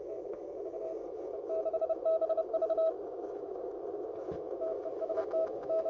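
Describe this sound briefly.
Morse code (CW) from a NorCal 40A QRP transceiver: a single tone keyed in dots and dashes, in several runs with pauses between them. Under it runs a steady hiss of band noise through the receiver's narrow CW filter.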